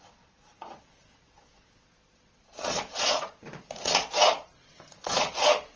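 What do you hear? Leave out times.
Kitchen knife slicing and dicing a red bell pepper on a wooden cutting board.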